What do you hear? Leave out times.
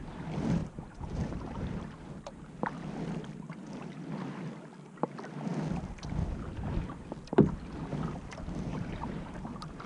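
Kayak paddle strokes: the blades repeatedly dip and splash through calm water, with occasional sharp knocks. Wind rumbles on the microphone at times.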